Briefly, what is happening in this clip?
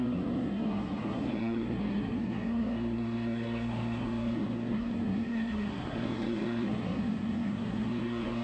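Engine and propeller of an open-cockpit ultralight aircraft droning in flight, with wind rushing past.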